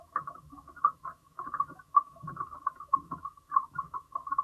Floating Dock, Council Bluff Lake, Missouri, USA - Floating Dock
Contact mic attached to rubber pad lining side of floating dock in Council Bluff Lake. Council Bluff Lake is in Mark Twain National Forest in Iron County, Missouri. The lake was created when the Big River, a tributary of the Meramec River, was dammed.
8 November 2020, 12:42